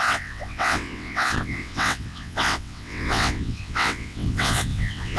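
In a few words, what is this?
dog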